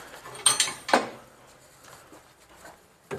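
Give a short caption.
Scattered clinks and knocks of hand tools on a van's rear brake caliper.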